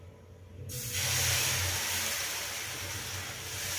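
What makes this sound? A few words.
frying dosa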